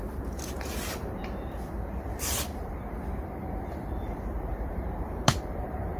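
Swishes of a TFG Airflow Mark II bivvy's fabric being handled as it is set up, and a single sharp click about five and a half seconds in, over a steady low wind rumble on the microphone.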